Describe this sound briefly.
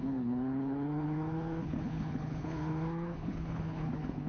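Triumph 675 inline-three engine with an aftermarket exhaust, accelerating hard through the gears.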